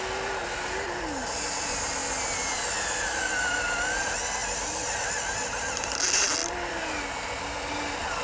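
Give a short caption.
Electric motors of a Huina RC excavator whining in short runs as the boom, arm and bucket move, each whine rising and falling in pitch.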